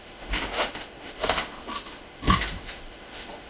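A few scattered knocks and rustles of someone moving about and handling things while fetching an item out of sight, the loudest about two seconds in, over a steady hiss.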